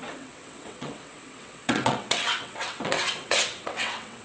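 A spoon clattering against cookware: about six quick knocks and scrapes, starting about two seconds in and lasting about two seconds.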